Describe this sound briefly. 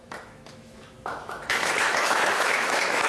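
Audience applauding.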